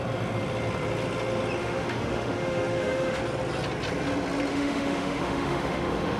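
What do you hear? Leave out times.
Skid-steer loader's engine running under load, its pitch dropping and rising again as it pushes a wrecked car over dirt.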